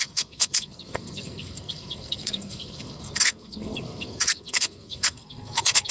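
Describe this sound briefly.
Aerosol carburetor and throttle body cleaner sprayed through its straw into a throttle body in many quick squirts.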